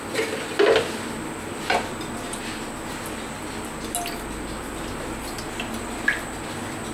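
Cooking oil being poured into an empty nonstick wok, with a couple of short knocks and drips about a half and one and a half seconds in, then a few faint ticks over steady low room noise.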